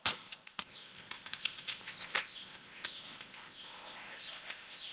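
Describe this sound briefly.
Close-up scraping and rubbing of hand tools working a soft rubber printing block.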